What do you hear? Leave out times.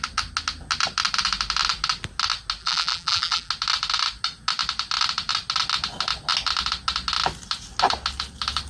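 FH 40 T Geiger counter clicking very rapidly over pitchblende uranium ore.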